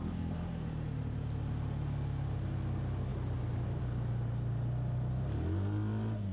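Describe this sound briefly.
Honda ATV engine running under throttle through mud and water, its pitch rising and falling several times as the throttle is worked, with a steady splashing wash underneath.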